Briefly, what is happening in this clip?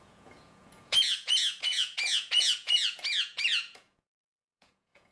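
Indian ringneck parakeet squawking.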